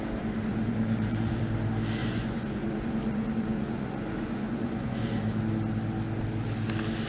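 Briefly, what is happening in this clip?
Steady low hum of a motor running throughout, with several even tones stacked on top of each other.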